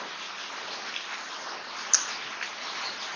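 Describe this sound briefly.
Close-miked chewing and wet mouth smacks of a person eating rice and mutton curry by hand.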